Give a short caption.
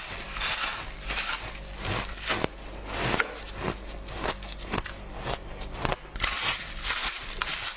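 Close-miked crunching of packed shaved ice being bitten and chewed: a dense, irregular run of crackling crunches. A low steady hum lies underneath.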